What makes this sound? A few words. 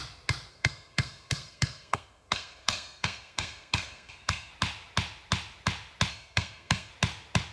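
knocking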